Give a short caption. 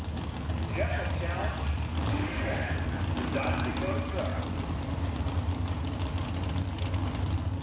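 Drag car's engine idling at the starting line with a steady low rumble.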